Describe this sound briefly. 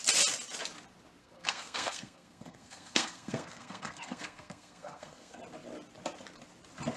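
Gift wrap and packaging rustling and tearing in several short bursts.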